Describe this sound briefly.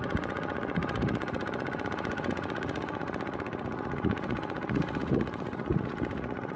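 Two-wheel walking tractor's single-cylinder diesel engine running steadily under load while its cage wheels churn through a flooded rice paddy.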